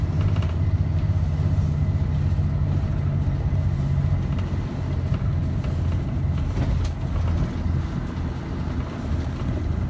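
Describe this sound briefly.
1941 Yellow Coach Silversides bus's Detroit Diesel two-stroke engine running steadily at cruising speed, a continuous low drone heard from inside the bus.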